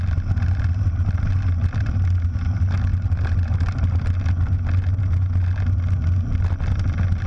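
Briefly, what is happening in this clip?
Loud, steady low rumble of wind buffeting a bike-mounted action camera and tyres rolling over a gravel track as a mountain bike descends, with scattered light rattles from the bike.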